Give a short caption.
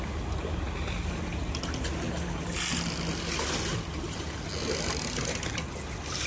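Mercury outboard motor running steadily at low speed, a low hum, with water splashing at the boat's stern in several short bursts.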